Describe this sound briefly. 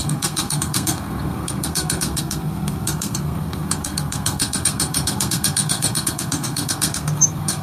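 Steel palette knife mixing and spreading thick wet acrylic paint on a smooth surface: a fast, even run of small sticky clicks and scrapes, with a few brief pauses.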